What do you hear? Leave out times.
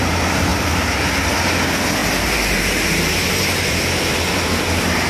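Road traffic in rain: a steady hiss of rain and tyres on wet asphalt, with the engines of passing cars and motorbikes swelling and fading.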